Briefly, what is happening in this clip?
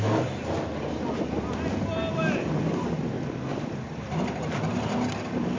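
V8-engined Ford Cortina running on a grass course, its revs rising and falling as it is driven, with voices of onlookers over it.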